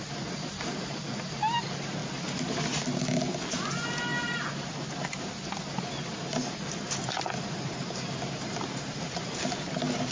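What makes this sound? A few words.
monkey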